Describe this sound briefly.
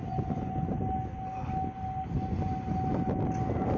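Electric street tram passing close by, its motors giving a steady high whine over a low rolling rumble.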